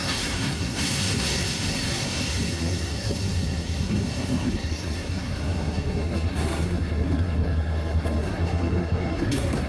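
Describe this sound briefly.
Freight train passing.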